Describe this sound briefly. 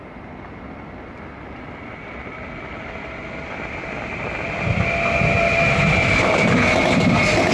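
Sm5 Stadler FLIRT electric commuter train approaching and passing at speed. A rising rush of wheels on rail carries a steady electric whine from the traction motors.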